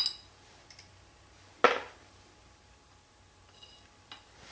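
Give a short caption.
Hand tools and small steel parts clinking as the 11 mm bolts holding the guide sleeve in a manual transmission's bell housing are undone.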